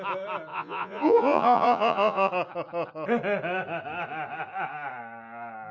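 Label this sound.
laughter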